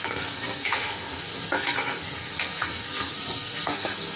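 Paneer masala in a non-stick pan being stirred with a spatula over a gentle steady sizzle, with a few sharp clicks and scrapes of the spatula against the pan.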